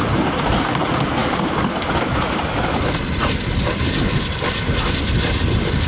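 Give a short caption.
NZR Ab class 4-6-2 steam locomotive and its carriages running past under steam, with the wheels clicking over the rail joints.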